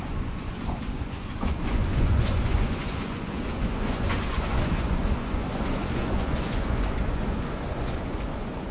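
Steady rumble and rattle of a bicycle rolling along a city street, with wind on the microphone and scattered clicks.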